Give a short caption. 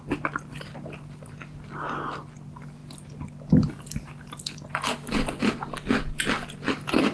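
Close-miked biting, crunching and chewing of chocolate candy bars and wafer-and-cookie treats, many small irregular crunches, over a faint steady hum.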